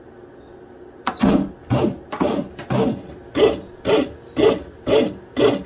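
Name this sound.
bread machine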